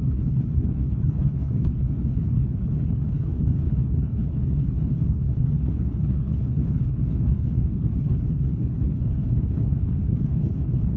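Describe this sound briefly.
Cabin noise inside an Airbus A330-300 climbing after take-off: a steady low rumble of engines and rushing air.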